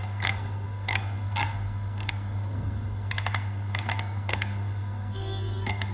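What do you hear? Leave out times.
Computer mouse clicks and scroll-wheel ticks: about a dozen scattered sharp clicks.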